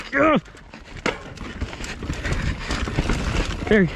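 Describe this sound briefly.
Mountain bike descending a rough dirt forest trail at speed, heard from a camera mounted on the bike or rider: steady wind rush on the microphone with tyre roar and constant rattling of the bike over roots and bumps.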